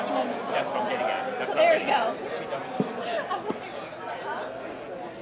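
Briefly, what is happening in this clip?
Indistinct chatter of many people talking among themselves at once in a large room.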